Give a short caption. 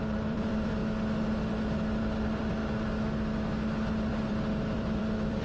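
Sport motorcycle engine running at a steady cruising pitch under heavy wind and road noise.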